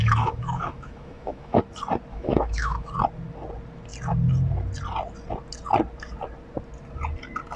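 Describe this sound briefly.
Close-up crunching and chewing of refrozen blended ice: an irregular run of crisp crunches.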